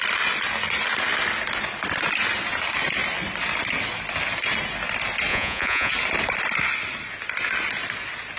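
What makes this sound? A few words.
dominoes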